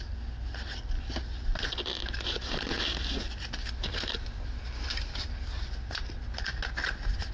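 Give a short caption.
Hands handling a stack of Yu-Gi-Oh! trading cards: cards sliding, flicking and clicking against one another as they are flipped through and laid down.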